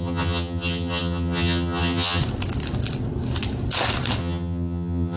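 Trading card packs and cards being handled: wrapper and cards crinkling and rustling in a run of short clicks, with two louder crinkles about two and three and a half seconds in.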